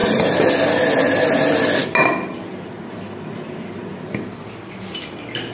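Water running steadily, cut off about one and a half seconds in by a sharp, ringing clink of a dish, then a few light clicks and taps.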